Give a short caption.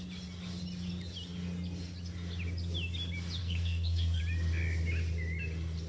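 Small birds chirping and singing throughout, over a steady low hum that shifts pitch a few times.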